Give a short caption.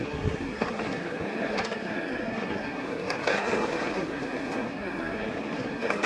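Peterbilt 320 front-loader garbage truck idling while a dumpster is banged into position.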